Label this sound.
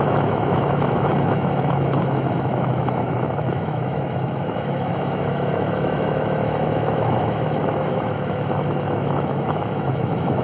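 motorcycle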